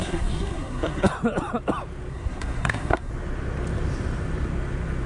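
Steady low rumble of a motorbike being ridden along a city street: its engine running with road and wind noise. A few faint voices come through briefly about a second in.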